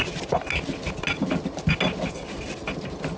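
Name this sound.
rolling pin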